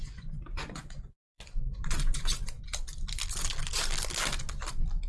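Trading cards and foil pack wrappers handled on a tabletop: a run of quick clicks and crinkles, with a longer, denser rip about three and a half seconds in, typical of a foil pack being torn open.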